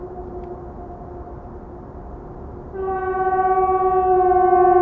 Umeå. Gammlia, Sirens test - Sirens test
Sirens test. Emergency horns testing takes place every three months in the city on the first Monday of the month at 3pm. Stereo recording with Rode NT4.